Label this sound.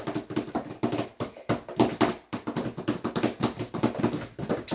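drum set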